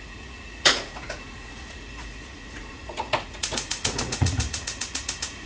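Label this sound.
gas stove igniter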